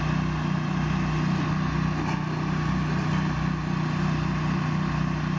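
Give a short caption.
A truck-mounted crane's engine running steadily at an even speed while the crane lifts a load, with a constant hum.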